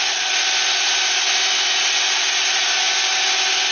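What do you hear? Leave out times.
High-speed spindle of a CNC engraving machine running steadily, with a 60° engraving cutter cutting grooves in a clear plastic sheet: a steady whine made of several fixed tones over a wide, even hiss.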